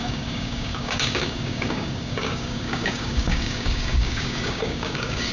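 Scattered light clicks and knocks over a steady low hum, with two dull thumps about three and four seconds in.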